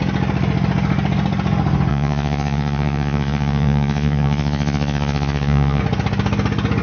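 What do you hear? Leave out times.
A vehicle engine running steadily, its low hum holding even throughout.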